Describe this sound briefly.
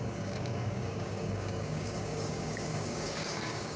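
Kerupuk opak crackers deep-frying in hot oil in a wok: a steady sizzle and bubble of frying oil.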